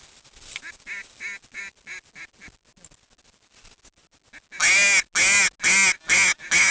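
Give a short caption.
Duck quacking.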